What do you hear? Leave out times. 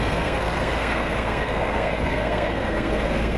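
Mil Mi-24 Hind attack helicopter flying low, its rotor and twin turboshaft engines making a steady noisy sound with a heavy low rumble.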